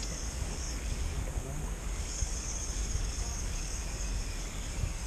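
Outdoor ambience: wind rumbling on the microphone under a steady, high chirring of insects, with a few faint ticks.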